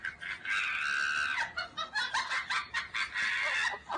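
A shrill scream held for about a second, amid rapid cackling bursts.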